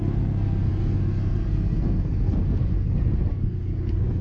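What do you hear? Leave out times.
Side-by-side UTV engine running at a steady pitch while driving a dirt trail, heard from inside the open cab.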